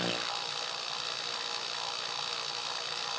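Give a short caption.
Refrigeration vacuum pump running steadily, evacuating an air-conditioning system's refrigerant lines, with the vacuum already down to about 142 microns. A steady motor hum with a hiss over it.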